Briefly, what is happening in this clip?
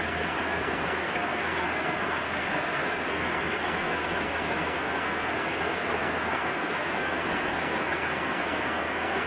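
River water pouring steadily over a low concrete weir and rushing through shallow rapids, an unbroken even rush with a steady low rumble underneath.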